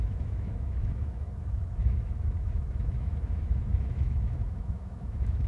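Low, uneven rumble of wind buffeting the microphone.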